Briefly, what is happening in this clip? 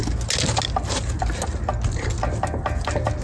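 New brake pad being worked by hand into a Chevy Silverado's front caliper bracket, a tight fit. Irregular light clicks and scrapes of the metal backing plate and clips against the bracket.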